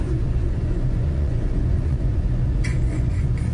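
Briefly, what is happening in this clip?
A car driving slowly over a rough, potholed dirt track, heard from inside the cabin: a steady low rumble of engine and tyres, with scattered knocks and rattles as it bumps over the ruts.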